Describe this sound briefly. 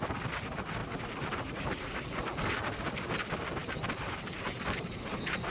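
Wind buffeting the microphone of a motorcycle riding at speed: a loud, steady rushing noise with uneven gusts, and road and traffic noise beneath.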